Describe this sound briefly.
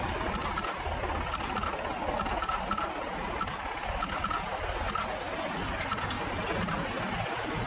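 Racing road bicycles passing close by: tyre hiss on tarmac with short, irregular freewheel clicks. Wind rumbles on the microphone throughout.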